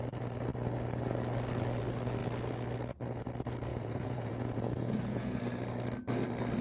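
Lincoln 225 stick welder arc crackling and hissing over a steady low hum, run hot to burn clearance holes through a steel plate instead of welding. The arc breaks off briefly twice, a little under three seconds in and about six seconds in.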